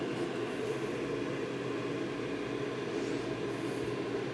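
A steady mechanical hum from a running machine, at an even level.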